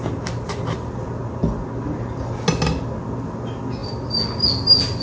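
Light knocks and clatter as a halved watermelon and a kitchen knife are handled on a countertop; the sharpest knock comes a little under two and a half seconds in. From about three and a half seconds in there is a run of short, high-pitched whines.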